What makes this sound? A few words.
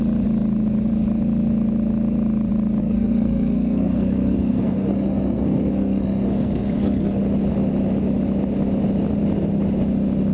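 ATV engine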